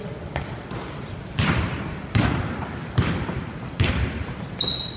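A basketball being dribbled on a hardwood gym floor: about six steady bounces, one every second or less, echoing in the hall.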